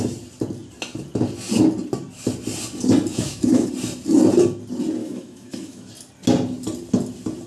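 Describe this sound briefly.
Stainless steel plates and bowls clattering and scraping against each other and the metal sink as they are washed by hand.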